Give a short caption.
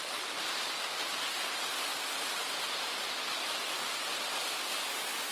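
Heavy downpour of rain and hail, a loud steady hiss with water spilling off a roof edge.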